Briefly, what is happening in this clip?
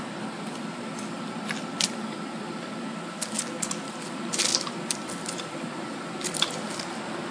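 A person chewing and biting into a burger filled with French fries, with scattered crisp crunching clicks.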